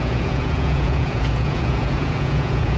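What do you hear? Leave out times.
Steady mechanical rumble and hiss of running bakery machinery: the flatbread conveyor oven and dough sheeter working without pause.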